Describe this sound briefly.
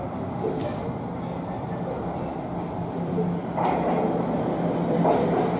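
Toronto Rocket subway train pulling into an underground station, its rumble growing louder as it comes in alongside the platform, with a steady low hum.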